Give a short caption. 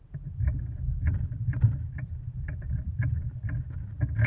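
Wind buffeting an action camera's microphone in an uneven low rumble.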